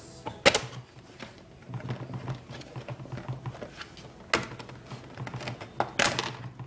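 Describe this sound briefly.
Plastic bay cover on the underside of an Asus N56V laptop being pried and lifted off: a handful of sharp plastic clicks and snaps as its clips let go.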